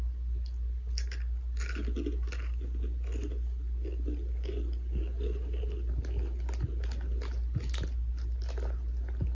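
Takis rolled tortilla chips being bitten and chewed, a run of irregular crisp crunches, over a steady low hum.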